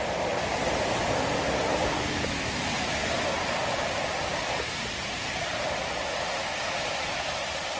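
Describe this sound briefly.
Sea surf breaking and shallow water washing over reef rocks.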